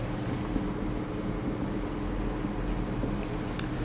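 Whiteboard marker writing on a whiteboard: a string of faint, short scratchy strokes.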